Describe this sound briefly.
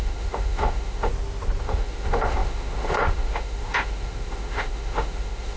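Irregular light metallic clicks and taps of a screwdriver and small metal parts as a small piston oil pump is unscrewed and taken apart.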